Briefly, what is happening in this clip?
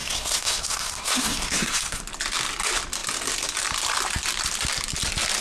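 Plastic wrapper crinkling as a rolled refrigerated pie crust is pulled out of it and handled, a busy crackle of many small sharp crinkles.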